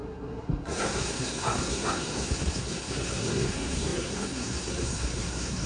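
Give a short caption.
CSX freight train rolling past.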